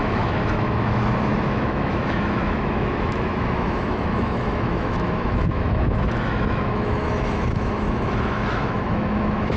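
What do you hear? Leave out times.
Outdoor street ambience with vehicle traffic.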